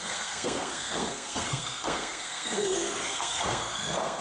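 Box-stock Dromida electric RC cars racing: small electric motors whining and rising and falling in pitch as they speed up and slow down, with several sharp knocks scattered through.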